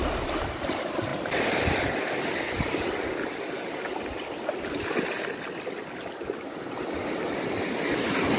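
Shallow sea water washing and lapping around reef rocks at low tide, a steady rushing that swells and eases.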